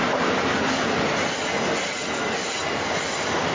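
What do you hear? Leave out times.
Amtrak passenger train's stainless-steel cars rolling past at close range, wheels clattering over the rail with some wheel squeal on the curving track.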